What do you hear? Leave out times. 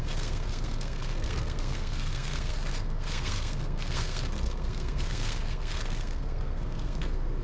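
Packaging being torn open and handled.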